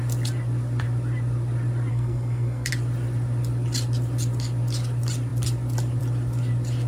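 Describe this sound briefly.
Small scratchy scrapes and clicks of a spreading tool working torch paste across a stencil on wooden earring blanks, under a steady low hum.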